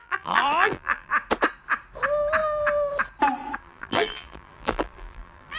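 People talking and laughing, with bursts of snickering laughter.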